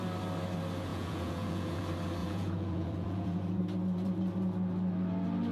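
Toyota Starlet Glanza EP91's four-cylinder engine at speed, heard from inside the stripped race car's cabin. The note eases off about two and a half seconds in, then its pitch rises again near the end as the car accelerates.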